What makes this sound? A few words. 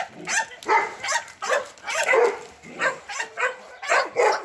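dog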